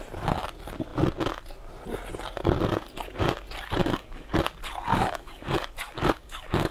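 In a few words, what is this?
ice crunching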